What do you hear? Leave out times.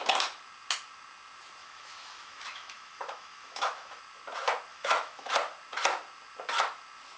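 A dog crunching dry treats.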